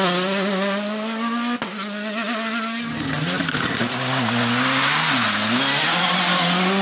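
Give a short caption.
Rally cars' turbocharged four-cylinder engines at full attack, revving up and dropping back through quick gear changes as they pass one after another. It opens with a loud burst of snow thrown against the camera.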